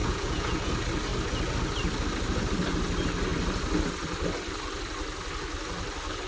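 Tractor diesel engine idling with a steady low beat. The beat softens about three and a half seconds in.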